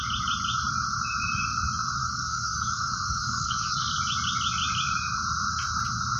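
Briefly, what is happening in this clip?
Cicada chorus droning steadily and unbroken.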